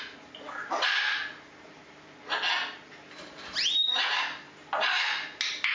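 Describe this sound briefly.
An African grey parrot and a red macaw calling: a run of harsh, noisy squawks.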